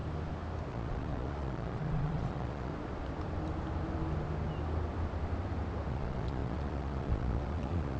Fulda Ufer mit Boot
World Listening Day, Fulda Ufer mit Motorboot
18 July 2010, ~19:00